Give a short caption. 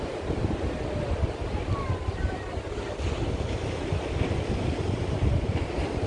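Steady wind noise on the microphone mixed with the wash of ocean surf.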